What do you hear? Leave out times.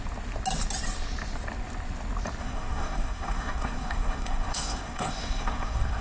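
Soup bubbling in an aluminium pot of vegetables and whole shrimp, with scattered short clinks and knocks from a metal spoon on the pot as the shrimp go in and are stirred.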